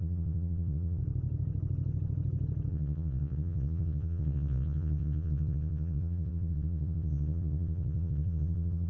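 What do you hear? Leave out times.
Yamaha MT-07's parallel-twin engine and exhaust running at low revs as the motorcycle creeps through slow traffic.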